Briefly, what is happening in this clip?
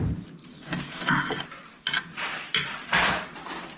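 Metal fork clinking and scraping on a plate as food is scooped up, a run of sharp clicks and short scrapes.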